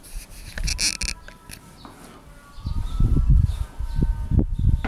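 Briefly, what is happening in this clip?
Kitchen utensils clattering: a spoon knocking and scraping against a plastic chopper jug and a metal frying pan while tomato purée is emptied into the pan, with irregular clicks and handling bumps.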